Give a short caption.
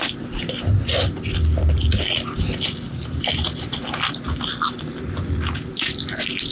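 Close-miked eating: crunching and chewing of crisp fried noodles and butter chicken, with many sharp, irregular crackles all through.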